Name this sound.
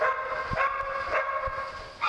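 dog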